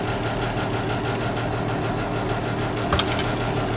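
A steady low machine hum, with one short click about three seconds in.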